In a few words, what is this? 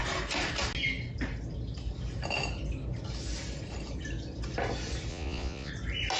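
knife chopping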